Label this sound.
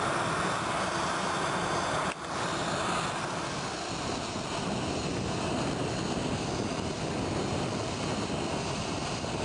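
jet engine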